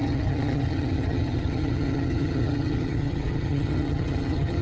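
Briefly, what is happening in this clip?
ATV engine running while the quad is ridden on a rough lane.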